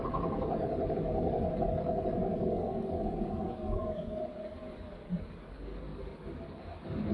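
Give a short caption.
Engines of heavy trucks rumbling close by in slow road traffic, with a moaning whine on top.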